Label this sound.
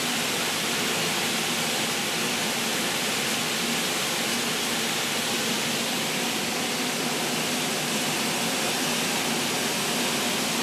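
gunshots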